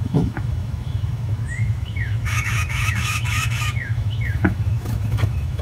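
Small songbird giving short, quick falling chirps, with a rapid rattling burst lasting about a second in the middle, over a faint steady low hum.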